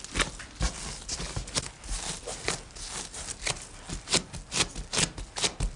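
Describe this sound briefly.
Gloved hands kneading and rolling a soft, sticky bread dough on a wooden tabletop: an irregular run of soft pats, presses and tacky crackles from the dough, with the rubbery rustle of the disposable gloves.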